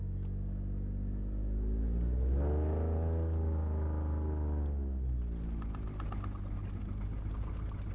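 Ford F-150 Raptor pickup's engine heard from inside the cab while driving in sand under throttle. The revs climb about two and a half seconds in, hold, then drop back, and a rattling clatter comes in over the engine near the end.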